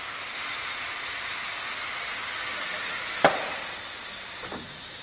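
Multihead ultrasonic welding machine working on an automotive plastic part: a loud, steady high-pitched hiss, with a sharp click about three and a half seconds in, then the hiss drops quieter near the end.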